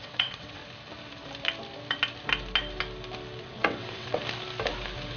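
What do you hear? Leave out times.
Chopped red onions sizzling in hot oil in a nonstick wok, sautéing, while a wooden spatula stirs them and taps and scrapes against the pan many times at irregular intervals.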